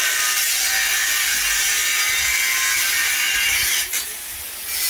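Steady whine and hiss of a power tool doing metalwork for the truck chassis frame reinforcement. The noise falls away about four seconds in.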